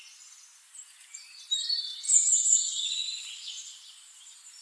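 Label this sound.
bird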